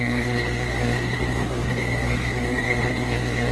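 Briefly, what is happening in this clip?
Turboprop airliner's engines and propellers running steadily in flight, heard inside the passenger cabin: a constant low hum with a steady high whine above it.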